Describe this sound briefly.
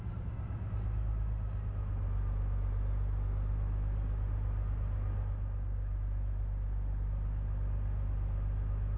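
Loaded truck's engine running steadily with a deep, low drone as it drives along a gravel road.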